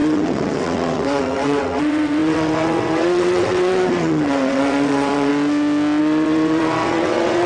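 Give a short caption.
The BMW 635 CSi Group 2 race car's 3.5-litre M88 straight-six running at full race pace.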